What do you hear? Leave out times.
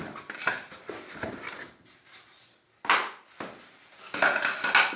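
Parts and packing being handled in a cardboard box: irregular knocks, scrapes and light clinks.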